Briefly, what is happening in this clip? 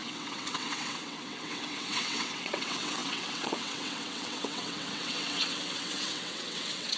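Nissan X-Trail crawling through mud and over loose stones as it approaches and passes close by: a low, steady engine drone under crackling and scattered snaps from the tyres on wet gravel and mud, growing louder.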